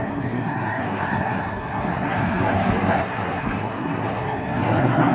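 Boeing 777 twin-jet airliner's GE90 engines running during the landing rollout just after touchdown, spoilers up as it slows on the runway. It is a continuous jet rush and rumble that grows slowly louder.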